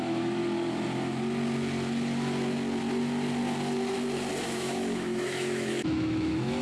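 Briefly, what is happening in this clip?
Mud bog trucks' engines revving hard as they drive through a mud pit, the pitch rising and falling with the throttle.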